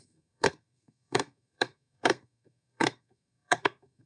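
Silicone push-pop fidget toy (an octagon-shaped rainbow pop-it) being pressed bubble by bubble, giving about eight sharp pops spaced unevenly half a second to a second apart.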